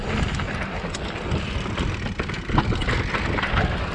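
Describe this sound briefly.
Mountain bike riding down a dirt and rocky singletrack: wind buffeting the camera microphone over the tyres rolling on dirt and rock, with the bike rattling in scattered sharp clicks.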